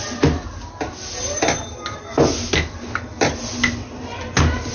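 Wooden rolling pin rolling out a stuffed paratha on a rolling board: a soft rubbing with about six irregular light knocks and clicks as the pin and board shift.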